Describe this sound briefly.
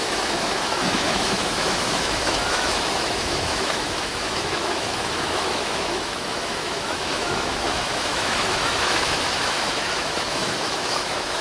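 Steady rushing wind on the microphone of a camera carried by a skier going downhill, mixed with the hiss of skis sliding over packed snow.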